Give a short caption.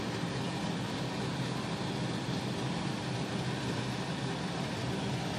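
Steady low hum with an even rushing noise.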